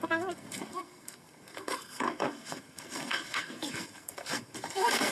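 Wooden boards knocking and clacking against each other and on a wooden workbench as they are laid out, in a string of separate sharp knocks.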